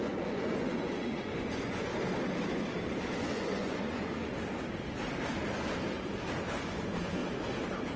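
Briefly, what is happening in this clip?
Freight train's container wagons rolling past close by: a steady rumble of steel wheels on the rails, with clicks as the wheels cross rail joints.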